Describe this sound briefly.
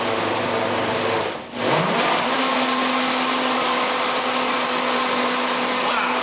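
Waring MX1200XTX 3.5-horsepower variable-speed blender running at high speed, puréeing a thick batch of hummus.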